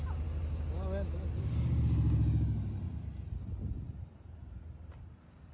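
Chevrolet S10 pickup truck engine running, swelling to its loudest about one and a half seconds in as the truck pulls away, then fading as it drives off down the road.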